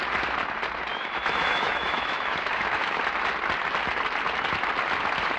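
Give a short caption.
Studio audience applauding steadily, on a 1948 radio broadcast recording.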